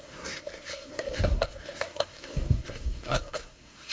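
Screwdriver backing a small screw out of a sheet-metal pump coupling guard: faint, scattered metallic clicks and scrapes of the driver and screw, with a couple of soft handling bumps.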